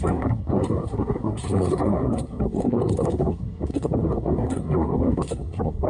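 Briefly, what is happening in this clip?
Wind buffeting the microphone: a heavy, gusting low rumble.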